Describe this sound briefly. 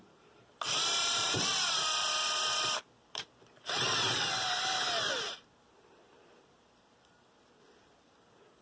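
Milwaukee cordless drill drilling the centre hole of a Baltic birch plywood gear through a drilling jig, run in short trigger bursts.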